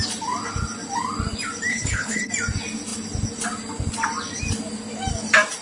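Caged black-throated laughingthrush (khướu bạc má) giving a string of short, soft whistled notes, several sliding down in pitch, with a few sharp clicks near the end. Soft low thumps repeat underneath.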